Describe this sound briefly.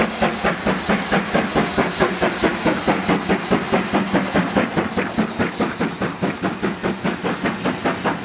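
Steam locomotive 70000 Britannia, a two-cylinder BR Standard Class 7 Pacific, working hard at low speed up a gradient: loud, evenly spaced exhaust beats with a hiss of steam.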